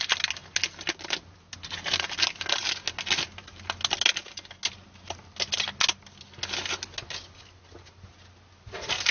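Foil wrapper of a trading-card wax pack being torn and peeled open by hand: crisp crinkling and tearing in irregular bursts, with short pauses between them.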